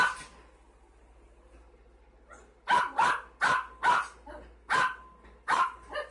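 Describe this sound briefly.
A dog barking: about a dozen short, sharp barks in clusters of two or three.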